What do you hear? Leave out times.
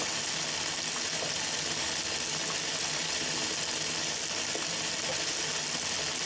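A large metal pot of foamy liquid at a full rolling boil, bubbling steadily and evenly.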